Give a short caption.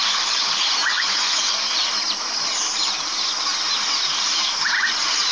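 Night insect chorus, a steady shrill buzzing.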